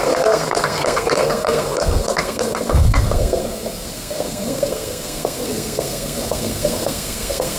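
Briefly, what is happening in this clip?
Applause from a small group of people.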